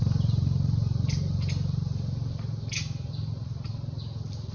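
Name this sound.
engine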